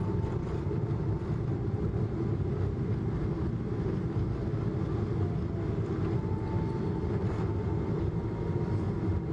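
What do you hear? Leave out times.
Boeing 777-200 airliner cabin during the landing roll: a loud, steady rumble of the engines and the wheels on the runway as the aircraft slows down.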